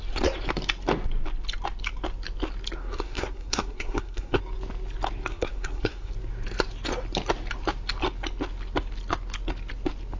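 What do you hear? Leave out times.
Close-miked chewing and biting of seafood: a continuous run of wet, crisp crunching clicks.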